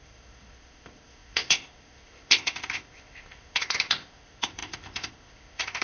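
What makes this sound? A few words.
rotary switch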